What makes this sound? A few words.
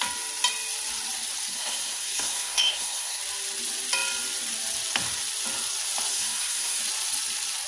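frying pan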